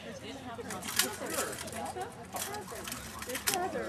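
Rattan swords striking shields and armour in SCA heavy combat: four sharp cracks, the loudest about a second in, over people talking close by.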